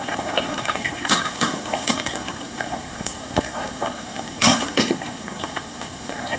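A person quietly eating soup with a metal spoon: scattered small mouth clicks and chewing, and the spoon clinking against the bowl. The sharpest clink comes about four and a half seconds in.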